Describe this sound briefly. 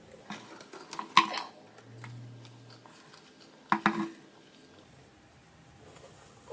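Wooden parts rubbing and scraping on a plywood board as a model barrier boom and motor assembly are handled.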